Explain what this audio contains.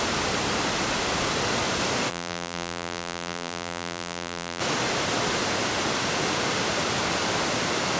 Soundscapes > Nature
Waterfall on International Falls trail
Slightly downstream and facing the largest drop on a series of waterfalls along the International Falls trail near the White Pass summit at the Canada-US border. Recorded on a Zoom H2n in 90-degree stereo mode.
alaska, field-recording, hiking-trail, international-falls, river, skagway, south-klondike-highway, water, waterfall, white-pass-summit